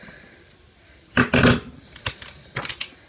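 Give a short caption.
Fidget spinners being handled: sharp plastic clicks and knocks as the thumb caps are pulled off and swapped.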